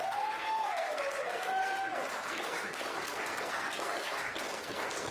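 Audience applauding, with a few sliding calls rising and falling over the clapping in the first half.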